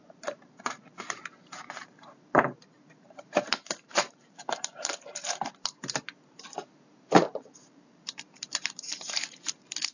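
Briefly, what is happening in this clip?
Plastic shrink-wrap crinkling and tearing as it is peeled off a sealed trading-card box. A few light taps come first.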